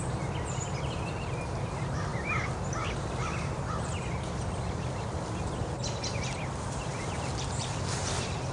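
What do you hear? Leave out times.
Outdoor ambience: a steady low rumble under scattered short, high chirps and chips of small birds.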